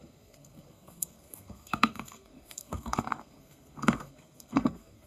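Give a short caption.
Close-up chewing of a soft, crumbly lump of chalk.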